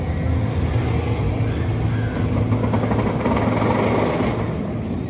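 Diesel engines of excavators and other construction machinery running steadily on a building site, growing louder for a moment a little past the middle.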